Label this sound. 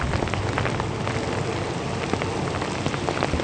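rain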